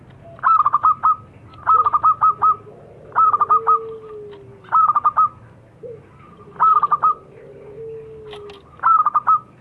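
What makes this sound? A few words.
zebra dove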